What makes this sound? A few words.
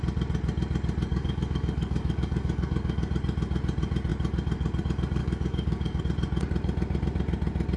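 motorcycle engine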